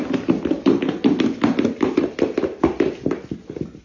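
A rapid, irregular series of light taps or clicks, several a second, fading out near the end.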